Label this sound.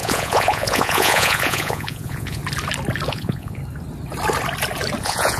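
water splashing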